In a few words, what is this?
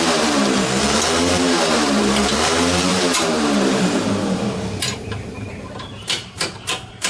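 engine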